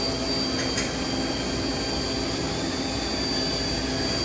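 Steady whirring hum of a running machine, with a constant high-pitched whine over it and a faint click about a second in.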